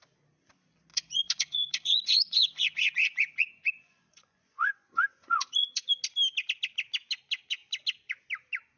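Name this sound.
leafbird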